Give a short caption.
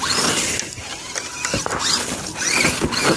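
Axial SCX10 RC crawler's electric motor and drivetrain gears whining in a series of short throttle bursts, the pitch rising within each burst as the truck crawls over dry grass and dirt.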